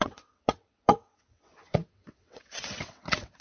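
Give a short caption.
Hatchet chopping into a wooden plank.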